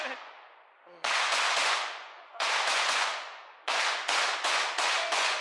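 Firecrackers going off in a string of loud bursts, each starting suddenly and fading away, with a quick run of them about three and a half seconds in.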